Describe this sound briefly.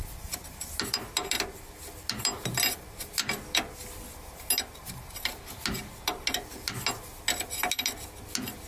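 Steel wrench clicking and clinking against hose-fitting flange bolts as they are turned and tightened by hand, in many irregular sharp clicks.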